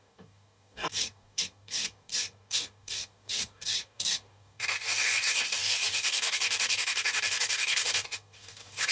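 Hand sanding of a small metal part with sandpaper. It starts as short separate strokes, about two or three a second, then turns into fast continuous rubbing with a brief pause, and stops abruptly shortly before the end.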